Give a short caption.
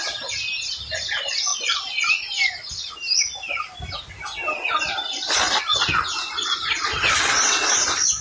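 Small birds chirping constantly, broken by about five short loud bursts from two domestic turkey toms strutting in full display.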